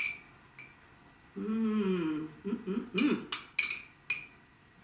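A few sharp clinks of a metal spoon against a glass bowl, two early and a quick cluster of about four near the end, with a brief hum of a voice in between.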